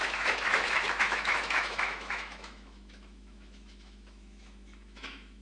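Audience applauding, the clapping dying away about two and a half seconds in.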